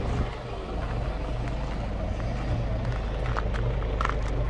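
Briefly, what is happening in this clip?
Scania P 93 ML truck's six-cylinder diesel engine idling steadily, with a few light clicks over it.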